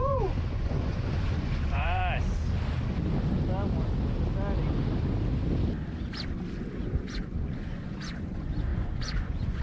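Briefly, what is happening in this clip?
Wind rumbling on the microphone over the low, steady hum of a boat's outboard motor, with short voice calls now and then.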